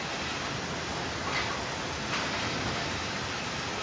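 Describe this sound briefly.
Sawmill machinery running.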